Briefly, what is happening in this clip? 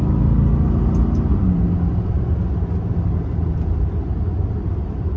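Cabin sound of a moving Aston Martin DBX 707: a steady low rumble from the engine and the road.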